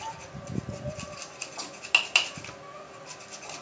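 Raw rohu fish being cut against a boti, the upright curved blade of a floor-mounted cutter: soft scraping and slicing with scattered clicks. There are dull knocks in the first second and two sharp, louder clicks a little after two seconds in.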